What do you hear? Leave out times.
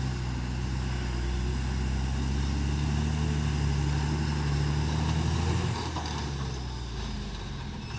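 Tata tipper truck's diesel engine working hard as the truck backs up and raises its dump body.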